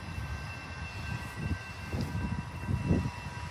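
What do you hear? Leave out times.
Freight train running by, a low rumble with thin steady high squealing tones, typical of wheel squeal.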